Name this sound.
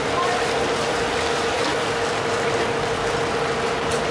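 ambience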